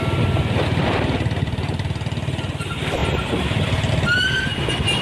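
Royal Enfield Bullet motorcycle's single-cylinder engine running steadily while riding along a city road. Short, slightly rising high-pitched tones come about three and a half seconds in.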